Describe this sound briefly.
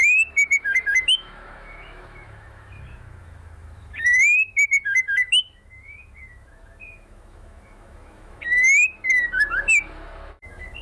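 White-rumped shama calling.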